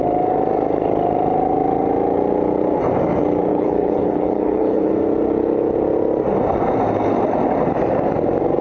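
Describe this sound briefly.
Go-kart engine heard from on board, running hard.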